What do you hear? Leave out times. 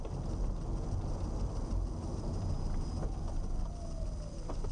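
Car driving, heard from inside the cabin.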